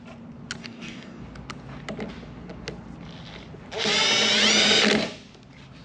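Power drill spinning a nut onto a cut-down threaded stud in one burst of a little over a second about four seconds in, its pitch rising as it speeds up. Small metal clicks around it and a single sharp knock near the end.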